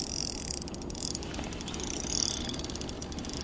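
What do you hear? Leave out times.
Fishing reel clicking with a fast, fine ratchet while a hooked fish is being played on the line. A low steady hum runs underneath.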